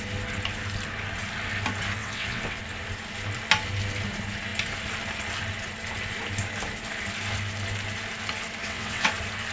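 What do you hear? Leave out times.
Diced potatoes and onions frying in a pan, stirred with a wooden spatula that scrapes and taps against the pan.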